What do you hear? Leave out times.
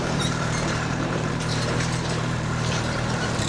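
Heavy farm machine engine running steadily under load.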